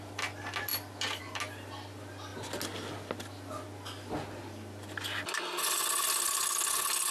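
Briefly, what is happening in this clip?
Small hand tools and silver parts being handled at a jeweller's bench.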